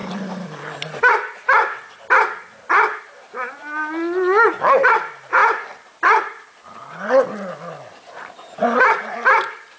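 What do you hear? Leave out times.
Weimaraners at rough play.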